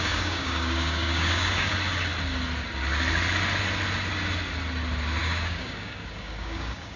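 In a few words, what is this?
engine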